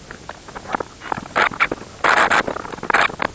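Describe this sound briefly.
Tools on the nuts of a steel pressure test chamber's bolted lid as the lid is undone after the test.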